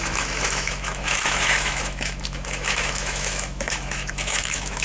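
Clear plastic bag of kerupuk crackers crinkling as the dry crackers are tipped out onto a wooden board, with many small crackling clicks.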